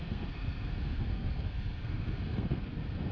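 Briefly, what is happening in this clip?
Steady low rumble of a car sitting stationary at idle, with other vehicles passing through the intersection ahead from time to time.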